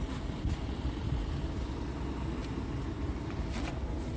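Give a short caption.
A heavy truck's diesel engine idling: a steady low rumble, with a few faint clicks and taps on top.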